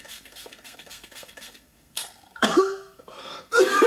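A pump spray bottle misting a face with a quick series of soft sprays for about two seconds. A person then coughs a few times in the second half, much louder than the spray.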